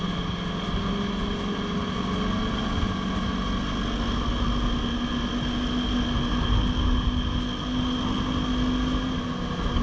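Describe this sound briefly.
Ski-Doo 600 four-stroke snowmobile engine running steadily at trail speed.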